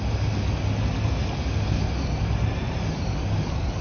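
A string trimmer (weed eater) running steadily, a constant motor drone with a faint wavering whine, over the splash of a small garden waterfall.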